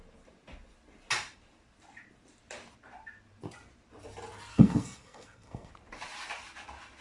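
Scattered small knocks and clicks of things being handled and set down on a table, with one loud thump about four and a half seconds in and a brief rustle a little later.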